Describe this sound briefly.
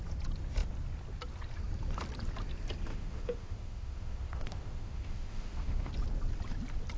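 Water lapping against a fishing kayak's hull, over a steady low rumble, with scattered small knocks and ticks.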